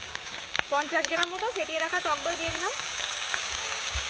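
Onion and spice masala sizzling steadily in hot oil in a kadai as curd is poured onto it. A voice is heard in the middle.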